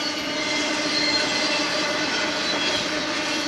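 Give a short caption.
Double-stack intermodal container well cars rolling past on the rails, with wheel rumble and clatter and a steady ringing tone throughout. A few sharp knocks from the wheels and couplers stand out.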